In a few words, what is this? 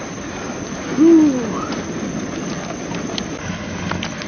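hoot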